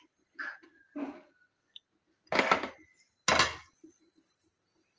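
A metal spoon scraping through cooked millet in a pressure cooker, with a few light clicks, then two loud knocks of the spoon against the metal cooker a little over halfway through.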